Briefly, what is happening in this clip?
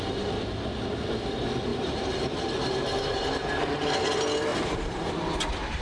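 Alexandria Ramleh-line electric tram moving off and rolling past close by: a steady low rumble.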